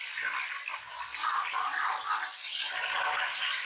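Cumin seeds sizzling and crackling in hot oil in a karahi, a metal spatula scraping through the oil as it is stirred, the sizzle swelling with each stroke.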